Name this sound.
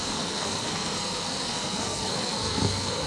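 camp stove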